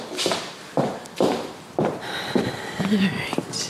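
Footsteps walking across a hard laminate floor and out onto pavement, about two steps a second. A thin high squeak lasts for a second or so about halfway through.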